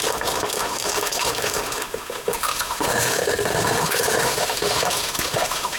Poznan, Piatkowo district - rusty water
opening a faucet after water shortage. some nasty rumbling coming from the pipes.
Poznań, Poland, 25 March 2015, 12:27